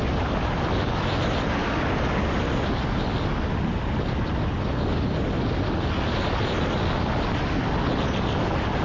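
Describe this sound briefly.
Steady, unbroken running noise of a moving vehicle, mixed with wind rush on the microphone.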